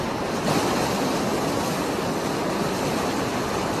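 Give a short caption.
Heavy surf of a rough, stormy sea.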